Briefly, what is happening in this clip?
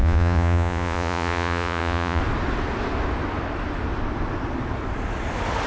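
Wide-body jet airliner's engines roaring on departure.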